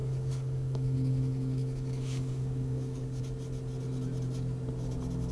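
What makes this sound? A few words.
coloured pencil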